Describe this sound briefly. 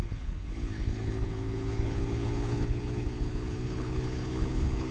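Lexmoto Assault 125's single-cylinder four-stroke engine running under way, its revs dipping and picking up again at gear changes.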